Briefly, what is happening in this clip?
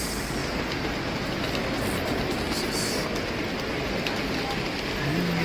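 Steady traffic noise from cars running and idling.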